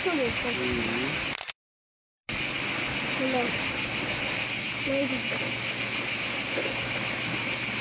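Loud chorus of cicadas in the pines: a steady, shrill, pulsing buzz that cuts out completely for under a second about one and a half seconds in.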